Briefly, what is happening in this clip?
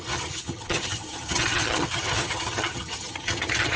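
Homemade calcium carbonate gym chalk blocks squeezed and crumbled in bare hands.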